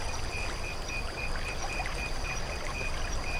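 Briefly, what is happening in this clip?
Night nature ambience: trickling water under crickets chirping in a fast, even pulse and a continuous high insect trill.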